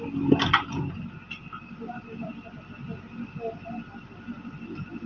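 JCB digger's diesel engine running steadily while it works, with a loud clatter of rock being struck about half a second in.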